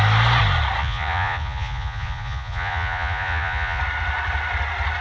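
Quad bike (ATV) engine revving for about a second, then settling into steady low running.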